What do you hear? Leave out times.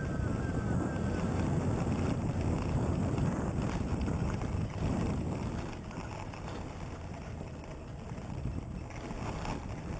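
Toyota Hilux 4x4 driving off-road on a rough track.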